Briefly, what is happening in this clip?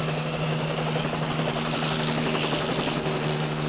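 Bell 47 helicopter running on the ground with its rotor turning, a steady engine drone.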